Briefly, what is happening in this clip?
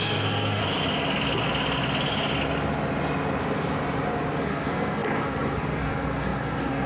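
Steady distant city hum, likely traffic.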